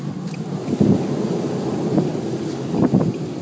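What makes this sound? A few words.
warning siren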